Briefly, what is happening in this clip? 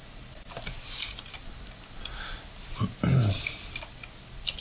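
Typing on a computer keyboard: scattered key clicks.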